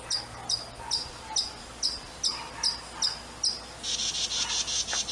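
A cricket chirping steadily, about two or three short high chirps a second, with a brief buzzing trill about three and a half seconds in.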